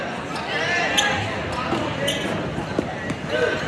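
Indistinct voices of spectators and coaches calling out in a reverberant gymnasium. A few sharp knocks cut through, the strongest about a second in and others near two and three seconds.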